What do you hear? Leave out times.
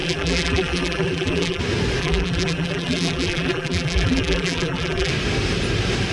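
Hurricane wind and heavy rain blowing through trees: a loud, steady rush with a deep rumble underneath.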